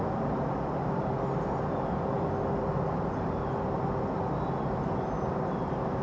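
Steady low background rumble of ambient noise with faint hum tones. A few faint high chirps sit in it.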